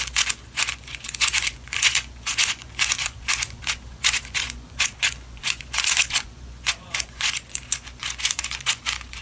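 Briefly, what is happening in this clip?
YJ MGC 4x4 speedcube being turned fast by hand: a dense, irregular run of plastic clicks and clacks as the layers snap round.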